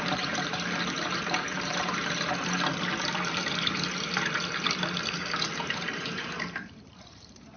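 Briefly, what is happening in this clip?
Armitage Shanks low-level toilet cistern refilling through its blue plastic fill valve.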